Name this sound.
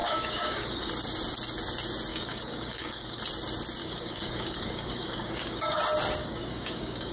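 frying pan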